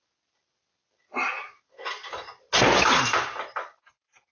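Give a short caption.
Hand tools clinking against the brass fittings of a flexible gas connector as the connector is undone.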